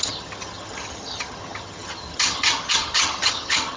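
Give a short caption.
Spanner tightening the bolt on a satellite dish's LNB arm: a few light metal clicks.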